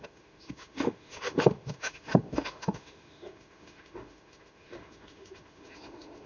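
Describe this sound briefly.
Eggplant slices being picked up, turned over and set back down on a wooden cutting board.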